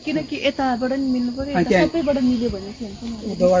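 A person talking throughout, over a steady high drone of insects.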